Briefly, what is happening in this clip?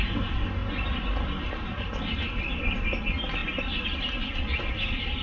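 Outdoor ambience: faint, repeated high chirping over a steady low rumble.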